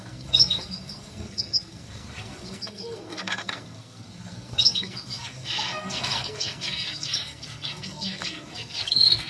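Zebra finches giving a handful of short, sharp calls, with soft rustling of nest material in between.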